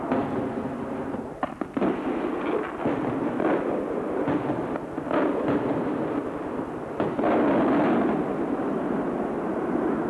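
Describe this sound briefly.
Aerial firework shells going off in quick succession.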